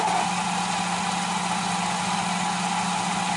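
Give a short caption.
Metal lathe running steadily with a constant motor hum while taking a half-millimetre turning cut on a shaft held in a collet chuck.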